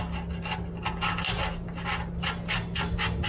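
Rhythmic metal-on-metal rasping, about four strokes a second and quickening slightly toward the end, as a nut is worked onto a leaf-spring bolt against a lock washer. A steady low hum runs underneath.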